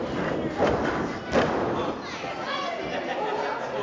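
Two sharp thuds of impacts in a wrestling ring, about a second and one and a half seconds in, over crowd voices and shouting that carry on after them.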